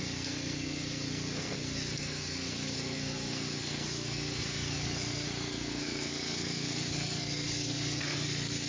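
A small engine running steadily at idle, with an even hum that doesn't change speed. A short noise stands out about eight seconds in.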